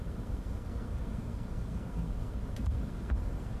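Two short clicks of the BMW E60's iDrive controller knob, about half a second apart near the end, over a faint low hum in the parked car's cabin with the ignition on and the engine off.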